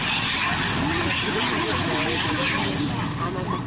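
A pause in the talk, filled with a steady background rush of noise and a faint, distant voice.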